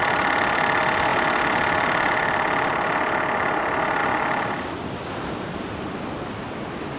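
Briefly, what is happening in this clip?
Ocean surf washing onto a beach, a steady rushing noise.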